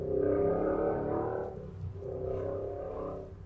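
A faint person's voice, drawn out and without words, in two stretches of about a second and a half each that fade away.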